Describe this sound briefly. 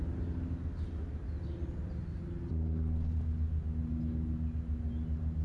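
A car engine running at low, steady revs on the street close by.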